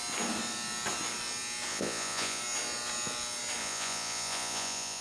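Steady electrical buzz in a small room, with a few faint clicks; it fades out at the end.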